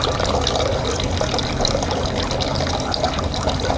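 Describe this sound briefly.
Water trickling and dripping steadily, full of small splashes and drips.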